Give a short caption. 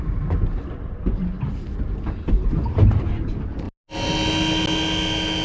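Sharp metallic clicks from handling a single-shot .410 shotgun, over a low rumble of wind and water.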